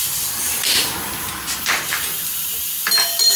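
Metal knocks and clinks from hands and tools on a car's rear suspension parts: a sharp knock about half a second in, a couple of lighter clicks around two seconds, and two clinks that ring briefly near the end, over a faint steady hum.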